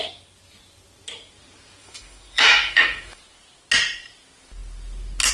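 Small steel hardware, a bolt, nut and washers, set down piece by piece on a hard tabletop: about seven separate sharp metallic clicks, the loudest near the middle and at the end.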